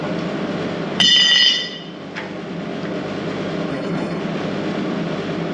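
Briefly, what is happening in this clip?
Hobart MIG welder crackling steadily as it lays welds on a square-tube steel frame.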